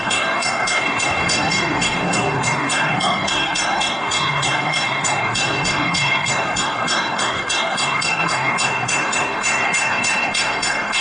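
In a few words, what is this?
crossing bell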